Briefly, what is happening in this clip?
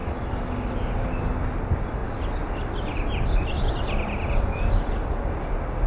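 Small birds chirping in a few short phrases.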